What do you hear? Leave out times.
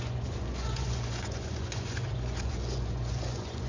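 Plastic wrapping crinkling and rustling as it is handled and pulled off scooter parts, with scattered sharp clicks. A steady low rumble runs underneath.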